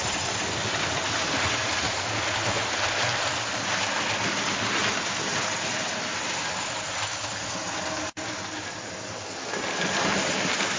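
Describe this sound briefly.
00-gauge model trains running on the layout's track: a steady rolling rumble and rattle of wheels on rail, with three brief drop-outs.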